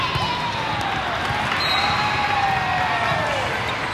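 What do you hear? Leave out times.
Echoing background din of a large hall full of volleyball courts: many overlapping voices and shouts, with scattered sharp knocks of balls being hit and bouncing. Short high whistle-like tones sound a few times.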